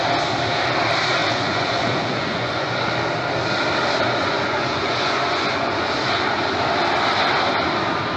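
Jet airliner's engines running loud and steady close by: a dense rush of noise with faint whining tones laid over it.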